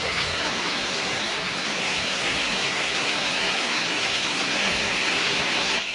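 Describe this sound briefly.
Heavy rain falling, a steady dense hiss.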